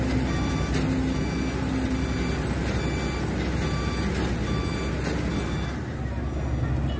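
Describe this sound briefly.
Heavy truck diesel engines running steadily.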